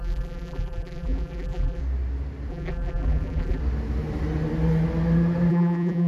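Street traffic: a low engine rumble, then from about four seconds in a motor vehicle's engine rising in pitch as it accelerates.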